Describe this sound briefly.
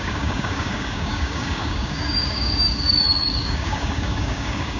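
A diesel freight train's horn sounds two chord blasts as it approaches.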